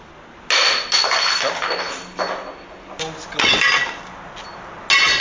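Small metal diamond core bits for porcelain tile being tossed into a cardboard box, landing with three sharp metallic clatters about a half, three and a half and five seconds in.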